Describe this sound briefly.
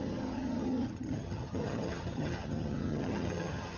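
Husqvarna 300 two-stroke dirt bike engine revving up and down as the throttle is worked constantly to climb a rough, muddy trail.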